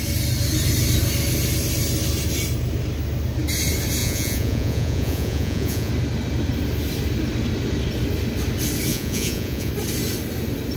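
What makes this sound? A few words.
freight train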